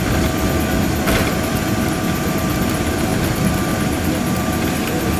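Cabin noise of a Boeing 777-300ER rolling out on the runway just after touchdown: a steady rumble of wheels and engines with a steady engine whine, and a single click about a second in.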